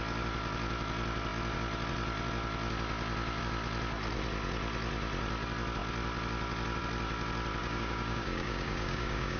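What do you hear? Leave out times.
Small gasoline engine of a CountryLine 32-ton hydraulic log splitter running steadily, its note shifting a few times as the ram is worked to split logs.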